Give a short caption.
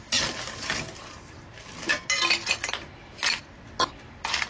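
A metal ladle scraping and clinking against a stainless steel wok and ceramic plates as cooked crabs and shrimp are scooped out, in irregular runs of sharp clinks with short pauses between.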